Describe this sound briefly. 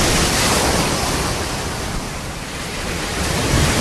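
Sea waves washing in.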